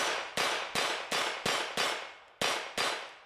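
A .22 LR semi-automatic pistol fired rapidly with standard ammunition, nine shots at an uneven pace of roughly two a second. Each crack is followed by a ringing clang from the steel target it hits.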